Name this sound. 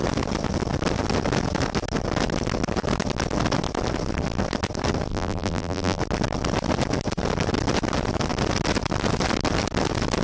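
outboard motor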